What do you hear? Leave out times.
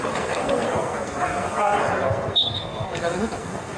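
Football being kicked on artificial turf, a few short thuds, with players' voices calling out around it.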